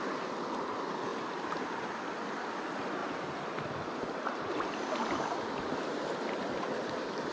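Shallow creek water running over a cobble riffle: a steady rushing.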